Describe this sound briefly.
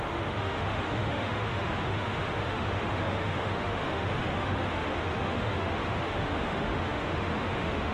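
Steady, loud rush of propeller and airflow noise from a radio-controlled Vans RV-4 model plane in flight, picked up by a small camera mounted on its wing, with a faint low drone underneath.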